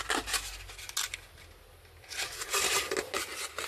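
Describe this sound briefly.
Stiff black cardstock being folded and pressed together by hand. It makes faint, irregular rustling and scratching with small sharp clicks, in several bursts separated by short pauses.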